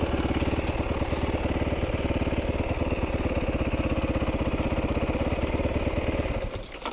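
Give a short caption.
Motorcycle engine idling with a steady, even beat.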